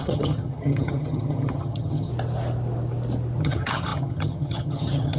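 Plastic action figures being handled and pressed together: faint rustling with a few sharp clicks just after the start and another about four seconds in.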